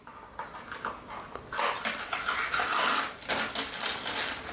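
Small metal mounting parts being unwrapped from plastic packaging by hand: crinkling and light metallic clicks and clinks, fairly quiet at first, then a dense run of them from about two seconds in.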